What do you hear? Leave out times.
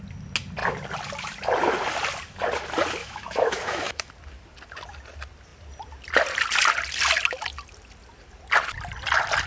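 Hands splashing and swishing shrimp through shallow stream water, trickling and splashing in irregular bursts, some louder than the rest.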